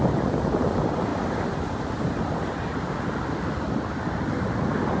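Steady rumble of traffic on a suspension bridge, with wind buffeting the microphone.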